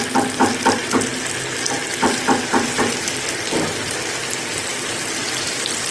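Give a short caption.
Battered cauliflower florets deep-frying in hot oil in a pan, sizzling: a quick run of sharp spurts as the pieces go in, settling into steady bubbling sizzle.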